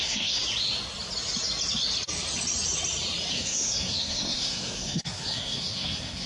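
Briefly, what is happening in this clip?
Songbirds singing: a dense, continuous chorus of high chirps and trills, with two short knocks standing out.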